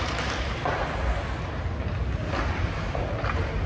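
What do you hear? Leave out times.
Ice hockey play on the rink: a steady hiss of skates on the ice, broken by sharp clacks of sticks and puck.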